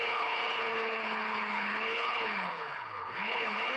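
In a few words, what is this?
blender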